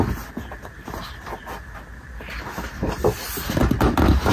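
Paper pages of a large photobook being handled and turned by hand: faint rustling, then a louder cluster of brushing and flapping strokes in the last second and a half as a page is lifted and flipped over.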